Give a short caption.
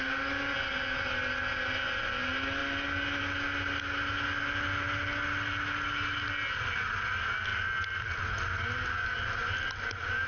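1977 Polaris TX-L snowmobile's two-stroke engine idling steadily at the race start.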